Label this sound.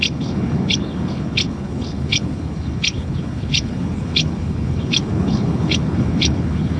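bird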